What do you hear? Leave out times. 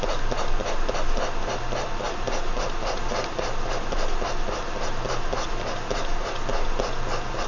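Felt brush tip of a Pentel Sign Pen brush marker scrubbing back and forth on watercolor paper: a scratchy rustle of repeated strokes laying down a swatch.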